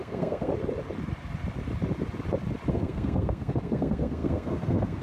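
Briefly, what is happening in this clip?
Wind buffeting the microphone on a moving golf cart.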